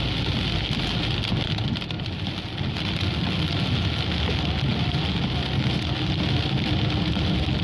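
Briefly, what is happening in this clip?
Heavy rain pelting a car's roof and windshield, heard from inside the moving car as a dense patter of drops over a low rumble from the car on the flooded road.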